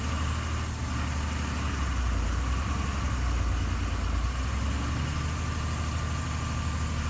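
A truck engine idling steadily over a constant hiss, its note shifting slightly about four and a half seconds in.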